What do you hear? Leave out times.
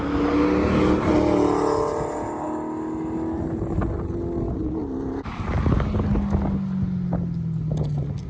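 A 2007 Maserati Quattroporte Sport GT's V8 passing at speed.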